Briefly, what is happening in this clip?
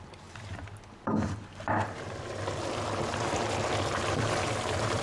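Chopped vegetables cooking in olive oil in a steel pot on medium heat.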